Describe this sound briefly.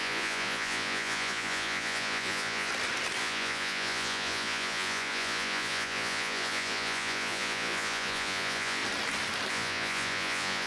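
Concert-hall audience applauding steadily, a dense, even patter of many hands clapping that neither builds nor fades.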